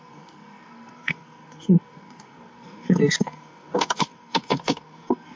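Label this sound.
computer keyboard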